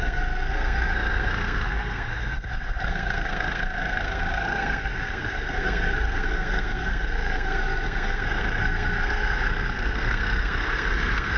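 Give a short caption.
Go-kart engine running at speed, heard from on board the kart, its pitch rising and falling gently with the throttle through the corners, over a steady low rumble.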